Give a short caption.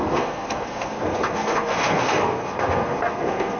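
Factory production-line noise.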